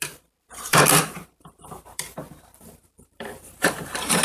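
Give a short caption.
Plastic toy cookware and a plastic spatula clattering and scraping on a toy kitchen's stovetop, in irregular clicks and scrapes with a few sharper knocks and short pauses between.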